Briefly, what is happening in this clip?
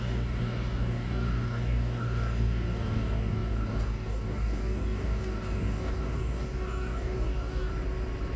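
Heavy diesel dump truck engines running, with a backup alarm beeping at a steady even rate over the rumble, as a truck reverses toward the paver.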